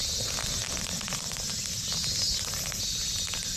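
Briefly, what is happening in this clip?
Small wood campfire of twigs and conifer foliage crackling.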